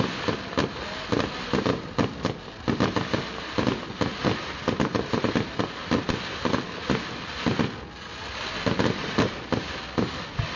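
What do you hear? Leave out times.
Aerial fireworks display going off in rapid, irregular volleys.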